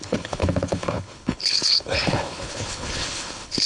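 Rubber boots crunching and squeaking on cold, packed snow: a few separate steps.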